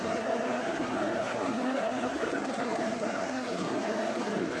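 Planetary mixer running with an even mechanical hum, its beater turning in the steel bowl.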